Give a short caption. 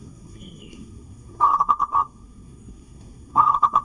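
Zebra dove (perkutut) cooing in short bursts of rapid, stuttering notes, about nine phrases.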